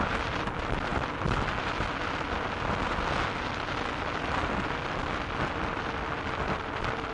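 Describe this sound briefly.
Wind buffeting the microphone of a bike-mounted action camera while riding at speed on a paved road: a loud, steady rushing roar with constant crackle.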